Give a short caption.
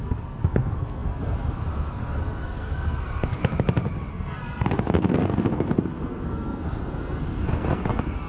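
Fireworks going off in the distance.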